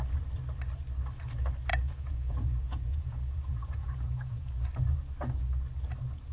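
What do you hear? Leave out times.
Wind rumbling unsteadily on the microphone aboard a sailboat under way, with scattered light clicks and taps throughout.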